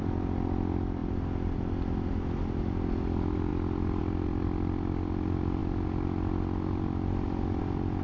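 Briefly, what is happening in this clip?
Hawk 250 dual-sport's single-cylinder four-stroke engine running under way at a steady cruise, its note holding nearly constant.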